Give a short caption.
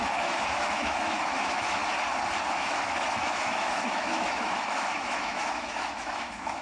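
Audience applauding.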